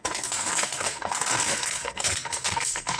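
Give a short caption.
Large shiny foil snack bag crinkling and crackling as it is handled and turned.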